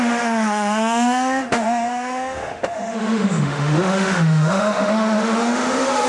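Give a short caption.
S2000 rally cars, naturally aspirated two-litre four-cylinder engines, driven flat out: the engine note climbs through the revs again and again and drops back at each gear change or lift-off, with a few sharp cracks. Several cars go by in turn.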